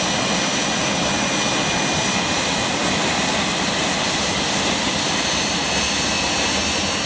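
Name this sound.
jet engine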